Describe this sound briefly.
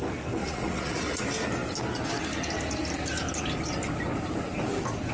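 Cooking oil poured in a thin stream from a plastic packet into a large, empty aluminium pot, splashing on the pot's bottom.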